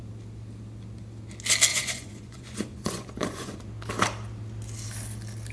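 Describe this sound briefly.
Plastic screw cap of a novelty bottle of foam beads being twisted open.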